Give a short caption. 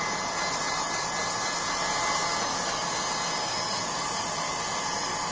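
Electric hot-air dryer blowing steadily, with a faint steady whine in its airflow, drying fresh paint.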